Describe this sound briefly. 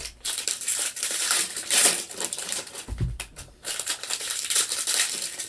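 Foil wrappers of 2020 Bowman Draft Jumbo trading-card packs being torn open and crinkled by hand, in repeated rustling bursts. A few dull knocks come in between, as cards or packs are set down on the table.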